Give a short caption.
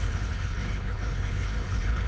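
Open-cockpit race car's engine idling steadily, with two sharp clicks along the way.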